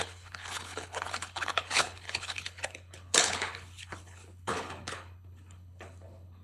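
Plastic packaging crinkling and rustling as it is handled, in a string of irregular crackles that die away near the end.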